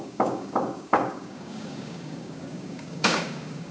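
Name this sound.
door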